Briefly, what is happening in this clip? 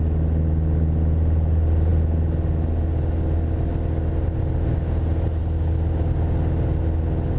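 Piper Archer II's four-cylinder Lycoming engine and propeller at takeoff power, running steady and loud in the cabin through the takeoff roll, liftoff and initial climb.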